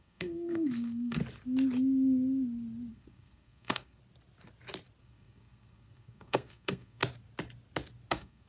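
A person hums a few held notes, then sticky slime being stretched and dropped makes a series of sharp clicks and pops, about nine in all, coming closer together near the end.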